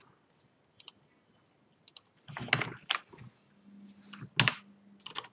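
Typing on a computer keyboard: irregular key clicks, with a few louder keystrokes about two and a half and four and a half seconds in. A faint steady low hum comes in about three and a half seconds in.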